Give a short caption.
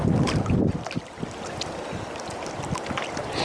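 Wind gusting across the microphone in irregular buffets.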